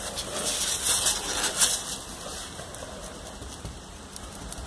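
A few soft rustles and light taps in the first two seconds as printmaking materials are handled on the work table, then almost quiet.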